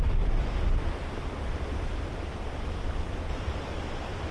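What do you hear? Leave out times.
Storm-force wind buffeting the microphone: a steady rushing noise with uneven, gusting low rumbles.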